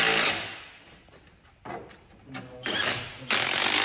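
Power tool, most likely an impact wrench, run in two short bursts of about a second each: one stops about half a second in, the other starts near the end.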